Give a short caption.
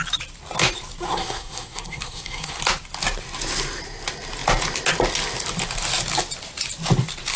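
A cardboard trading-card hobby box being opened and its foil card packs handled: crinkling and tearing of the packaging.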